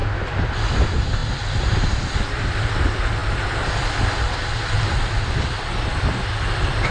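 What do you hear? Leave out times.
Wind buffeting the microphone of a camera on a racing bicycle at race speed, with a rushing hiss of air and tyre on road.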